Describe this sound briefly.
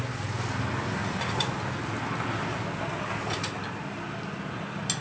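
Steady low hum of motor traffic, with a few short, sharp metal clicks from a long socket bar worked on the engine's bolts.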